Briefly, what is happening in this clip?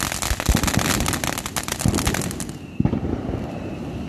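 Ground fountain fireworks spraying sparks.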